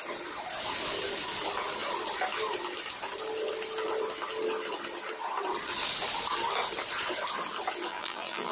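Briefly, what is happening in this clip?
Batter-coated bread slices sizzling in hot oil in a frying pan.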